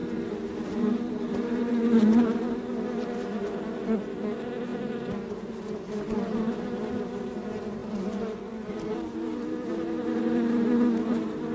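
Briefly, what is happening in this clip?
Many bees buzzing together: a steady, dense drone made of many wavering pitches that swells and eases slightly in loudness.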